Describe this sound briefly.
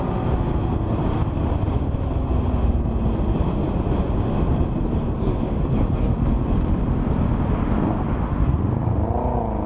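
Honda CBR sport bike engine under way, heard over heavy wind rush on the camera's microphone.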